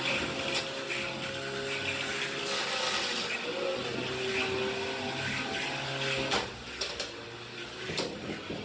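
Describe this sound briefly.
Beetleweight combat robots' electric motors whining at a few steady pitches that start and stop, over a rough grinding hiss.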